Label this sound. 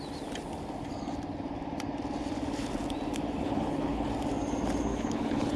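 engine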